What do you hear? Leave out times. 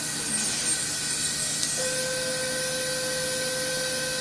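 Ellman radiosurgery unit's steady activation tone, sounding while the wire-loop electrode is cutting.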